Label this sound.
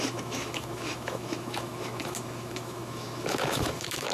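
snack bag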